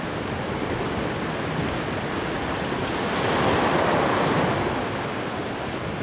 At the beach, sound of the waves
Zoom H2n MS +XY
Taitung County, Taiwan, 29 October 2014, 21:32